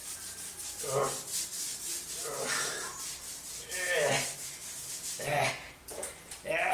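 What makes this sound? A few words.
scrubbing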